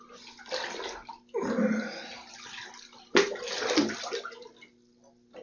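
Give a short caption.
Bathwater sloshing and splashing as a person shifts in the tub, in several bursts.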